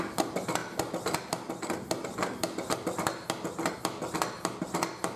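Foot pump being pumped steadily, its pedal and body clicking and clattering about four times a second as it inflates a car tire to seat the bead on the rim.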